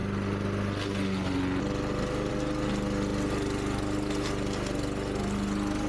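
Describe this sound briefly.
Lawn mower running steadily as it mows up a heap of cut, wet dahlia stems and zucchini leaves.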